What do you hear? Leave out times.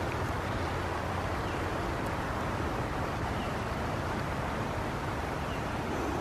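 Steady outdoor background noise in the woods: an even, low rush with no distinct events.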